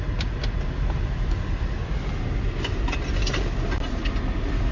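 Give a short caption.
City street noise with a steady low rumble of passing traffic and many small clicks and knocks.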